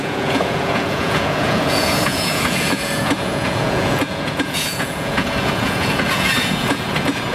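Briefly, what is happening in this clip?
A departing passenger train's coaches rolling past, their wheels clicking steadily over the rail joints, with a few brief high squeals from the wheels.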